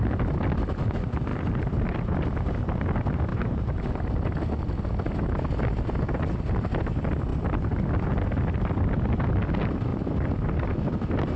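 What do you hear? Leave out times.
Wind buffeting the microphone of a camera on a moving vehicle: a loud, steady rush and rumble of air with no clear engine note.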